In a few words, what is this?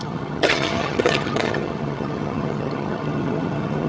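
skateboard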